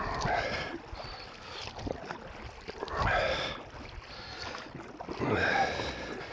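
Oars of an inflatable boat being rowed: a swishing splash of water with each stroke, three strokes about two and a half seconds apart.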